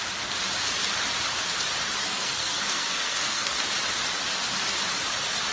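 Water pouring and splashing off a slowly turning wooden grist-mill water wheel fed from a sluice, a steady, even rush with no knocks or creaks standing out.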